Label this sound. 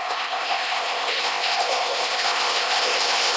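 toy train motor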